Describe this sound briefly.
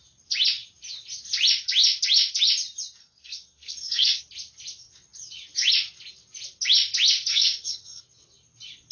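Bar-winged prinia (ciblek) singing.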